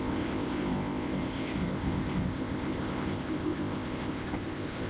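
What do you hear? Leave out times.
Diesel generator set running steadily: a constant engine drone with a fixed hum.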